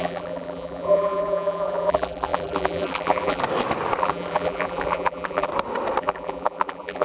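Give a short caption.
Skateboard wheels rolling over rough pavement, broken by repeated sharp clacks of the board's tail popping and the board slapping down on landings.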